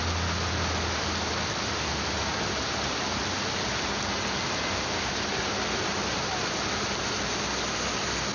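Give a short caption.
Steady rushing and splashing of water from a fountain's jets falling onto a bronze sculpture and into its basin.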